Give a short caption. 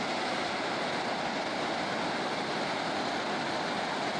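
Ocean surf breaking and washing over a rocky shore.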